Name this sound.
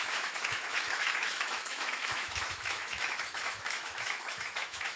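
applause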